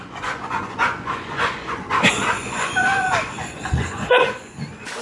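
Dog panting as it shuffles on carpet, with light laughter from people and one short, sharp, loud sound about four seconds in.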